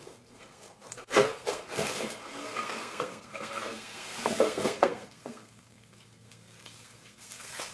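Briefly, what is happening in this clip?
Cardboard box and corrugated cardboard packing rustling and scraping as a helical antenna is pulled out of it by hand.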